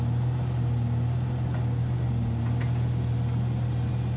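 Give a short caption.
Heavy excavator diesel engine running steadily under load as it digs and swings.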